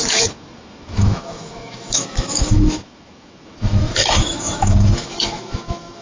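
Sheets of paper rustling and being folded by hand, in several short bursts with silent gaps between.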